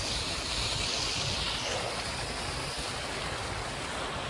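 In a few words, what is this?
wind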